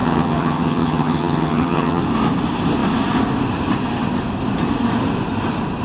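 Freight train boxcars rolling past on the rails, a steady rumble of steel wheels on track with a few faint clicks, easing off slightly as the last car goes by.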